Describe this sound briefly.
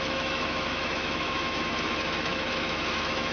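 Tow truck's winch running steadily as it pulls a vehicle up onto a tilted rollback bed: a continuous mechanical whine over a low engine hum.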